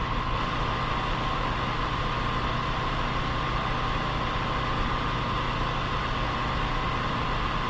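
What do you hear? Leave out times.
Small Vortex electric fan running steadily: an even rush of moving air with a steady hum and a constant whine from the motor and blades.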